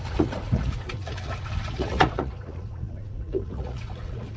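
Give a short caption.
Sounds aboard a small fishing boat at sea: a steady low hum and water against the hull.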